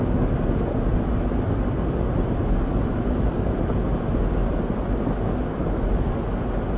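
Steady road noise inside a car cruising at about 30 mph: a low, even rumble of engine and tyres on a wet road, picked up by the dashcam.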